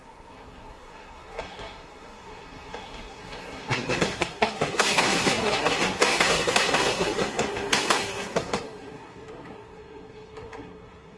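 Jōshin Electric Railway 700 series electric train (ex-JR East 107 series, MT54 traction motors) passing close by. Its sound builds, is loud for about five seconds with wheels clattering over rail joints and a steady motor hum, then fades away.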